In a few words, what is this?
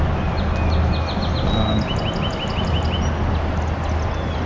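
songbird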